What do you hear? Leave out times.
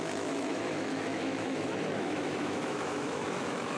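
Several junior champ racing karts' small engines running hard together as they race around a dirt oval, their pitches wavering up and down.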